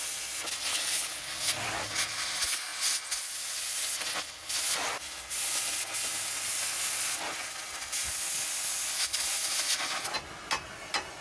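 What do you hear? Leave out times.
Oxy-fuel cutting torch hissing as its jet blows through an old weld on the steel frame bracket.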